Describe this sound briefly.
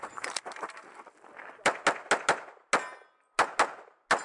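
Rapid pistol fire, mostly in quick pairs, with steel targets ringing briefly after some hits.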